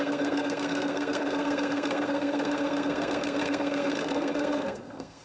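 Bernina electric sewing machine running at a steady speed, stitching a seam through quilt pieces: a steady motor hum with rapid stitch ticks. It stops suddenly about five seconds in.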